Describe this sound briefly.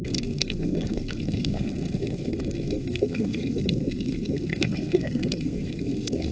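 Muffled underwater ambience: a steady low rumble and gurgle of water.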